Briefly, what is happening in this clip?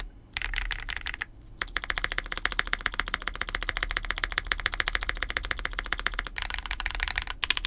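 Mode65 aluminium mechanical keyboard with lubed Gazzew Boba U4T tactile switches and GMK keycaps being typed on fast. The keystrokes come in dense runs broken by short pauses.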